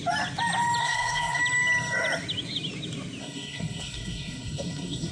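A rooster crows once: a short lead-in note, then a long held call of about two seconds that drops away at the end. Short high chirps continue throughout.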